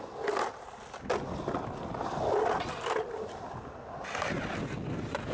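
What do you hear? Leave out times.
Skateboard wheels rolling on a concrete skatepark.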